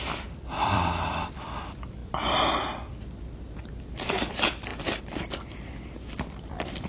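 Close-miked mouth sounds of eating a raw mackerel fillet: a short hum at the start and a few noisy sucking breaths, then a run of quick wet chewing clicks from about four seconds in.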